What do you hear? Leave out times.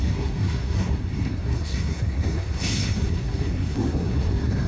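Mixed freight cars rolling past at speed with a steady low rumble.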